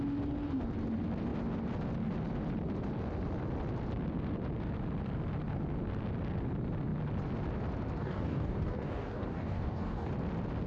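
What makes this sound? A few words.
motorcycle engine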